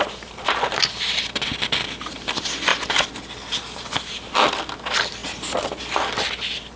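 Paper pages of a spiral-bound workbook being turned by hand, rustling and flapping, with a thump right at the start and a sharper slap of paper about four and a half seconds in.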